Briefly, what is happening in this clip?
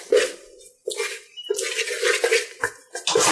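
Wire dough whisk scraping and knocking against the inside of a plastic mixing bowl as it stirs a very stiff flour-and-water sourdough starter, in irregular taps and scraping strokes.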